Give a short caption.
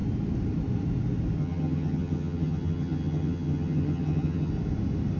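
Cabin noise inside a Boeing 767-300ER on approach: a steady low rumble of engines and airflow.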